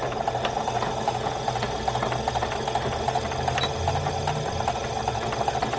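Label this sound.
sewing machine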